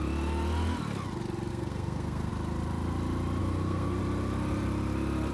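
Suzuki Hayabusa motorcycle's engine under way: it climbs in pitch as the throttle opens, drops about half a second in as the rider eases off or shifts, then runs steadily.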